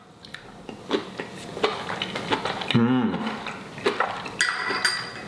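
Chewing a bite of crispy fried chicken, with scattered crunching clicks and a short appreciative "mm" hum about two and a half seconds in. A fork clinks against a small glass bowl near the end.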